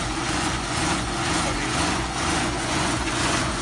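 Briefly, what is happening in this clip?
Diesel engine of an Ashok Leyland tourist bus idling steadily, a low, even running with a regular pulse.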